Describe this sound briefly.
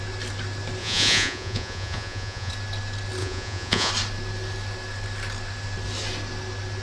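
Small pinch-action precision scissors snipping through quilt batting.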